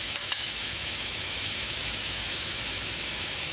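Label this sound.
frying pan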